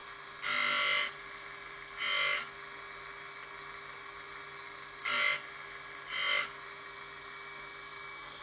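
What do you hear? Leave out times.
AR5 tool and cutter grinder running steadily, its wheel grinding four short passes on a drill point held in a conical drill-grinding jig, in two pairs, each pass a brief hissing grind that rises well above the motor hum.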